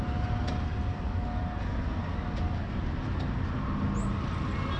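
Busy street traffic: a steady low rumble of vehicle engines, with a few faint clicks.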